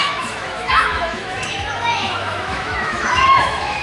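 Children's voices chattering and calling out in a gymnasium, with a few louder high-pitched calls, the loudest near the end.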